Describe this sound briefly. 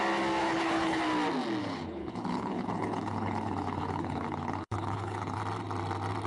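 Two V8 drag-racing cars idling with a steady low note.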